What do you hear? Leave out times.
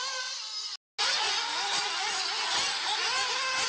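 Several RC off-road race cars' motors whining at high pitch, rising and falling as the cars speed up and brake around a dirt track.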